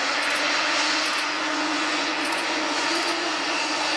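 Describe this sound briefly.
Embraer ERJ-145 regional jet's two rear-mounted Rolls-Royce AE 3007 turbofans running as it rolls along the runway: a steady jet whine over a broad rush.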